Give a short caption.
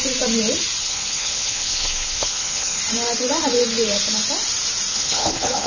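Grated bottle gourd frying in ghee in a kadhai, a steady high sizzle while it is stirred with a wooden spatula. A voice comes and goes faintly in the background.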